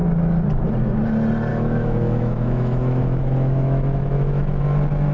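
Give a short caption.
Air-cooled 3.6-litre flat-six of a Porsche 964 Carrera 2 with a lightweight flywheel, heard from inside the cabin as it accelerates hard, climbing in pitch and dropping back at gear changes of its five-speed manual.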